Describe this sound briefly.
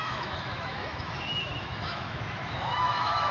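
Indoor volleyball in play: sharp ball contacts over a steady crowd hubbub.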